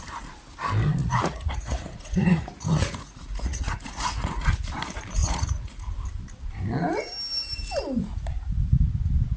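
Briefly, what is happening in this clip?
Kangal dog snuffling and digging in loose dirt with its snout, giving irregular scraping and sniffing noises.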